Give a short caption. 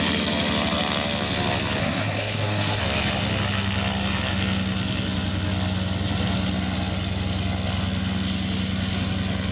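Noorduyn Norseman's Pratt & Whitney R-1340 Wasp nine-cylinder radial engine running steadily at low power.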